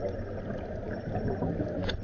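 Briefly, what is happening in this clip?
Underwater water noise picked up by a camera under the sea.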